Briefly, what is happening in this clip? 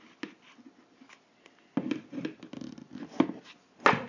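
Hands rubbing, pressing and folding leather around a plastic seat-belt buckle: irregular bouts of scratching and rustling handling noise, with short pauses between them.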